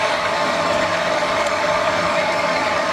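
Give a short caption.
Metal lathe spinning a 4140 steel hollow-bar sleeve at 440 RPM while a boring bar takes a 1.5 mm cut inside the bore.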